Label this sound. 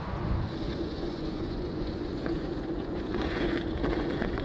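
wind noise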